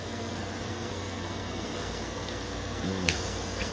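Steady low hum with an even hiss, a fan-like appliance noise running throughout.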